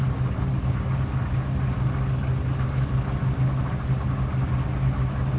Lithuania, Antaliepte, at hydro power plantat
small hydro power plant, one tube is leaky, so theres a sound of water mixed with roaring of water pump